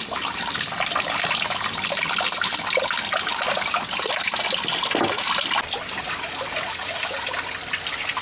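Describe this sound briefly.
Running water trickling and splashing, with a few sharp knocks and clinks scattered through.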